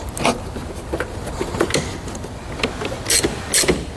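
Scattered sharp metal clicks as a battery cable eyelet and nut go onto a terminal stud, then several quicker clicks in the last second or so as a socket ratchet tightens the nut.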